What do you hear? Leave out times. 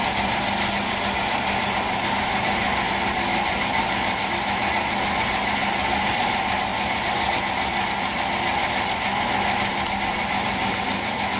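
Rice and corn puffed-snack extruder running steadily under load, its motor and screw giving a constant drone with a steady low hum while it pushes out a puffed snack rope.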